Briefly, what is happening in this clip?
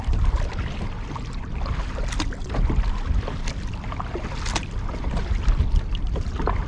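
Water splashing and lapping around a Field & Stream Eagle Talon 12 kayak.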